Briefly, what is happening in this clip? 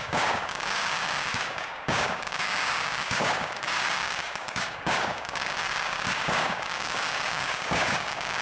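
WECO Alligator firework battery firing.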